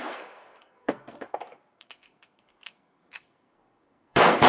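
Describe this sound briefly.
Semi-automatic pistol firing two quick strings of shots.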